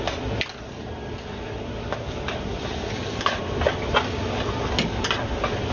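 Metal ladles clinking and scraping against a large wok as a big batch of char kway teow is tossed, with irregular sharp clinks every second or so over a steady background noise.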